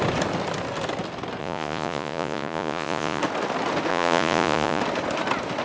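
Roller coaster train running fast along its wooden track, a dense, rapid rattling clatter.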